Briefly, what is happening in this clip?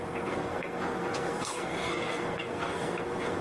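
Someone eating chicken wings: quiet bites and chewing with scattered small crunches and clicks, over a faint steady hum.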